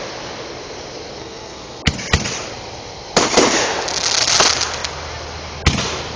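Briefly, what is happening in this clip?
Fireworks going off.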